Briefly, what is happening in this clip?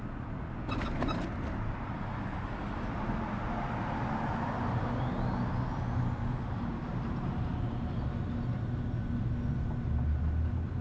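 Car driving along a road.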